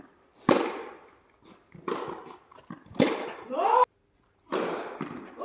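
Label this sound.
tennis ball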